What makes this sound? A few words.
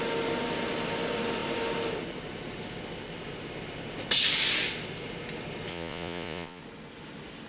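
semi truck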